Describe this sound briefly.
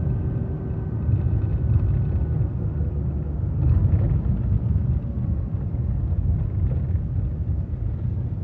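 Steady low rumble of a car's engine and tyres on the road, heard from inside the cabin while driving.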